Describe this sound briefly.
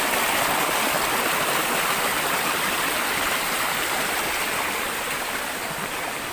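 A small stream of water running and splashing along a narrow channel, growing steadily fainter.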